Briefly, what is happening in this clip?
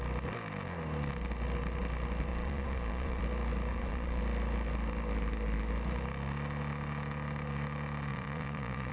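Racing motorcycle engine running at low revs while the bike is ridden slowly, with a couple of brief rises and falls in revs.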